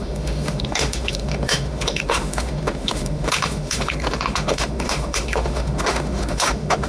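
Aluminium foil takeaway tray being opened: the crimped foil rim crackles and clicks in many small, irregular snaps as it is bent up and the card lid is pried off.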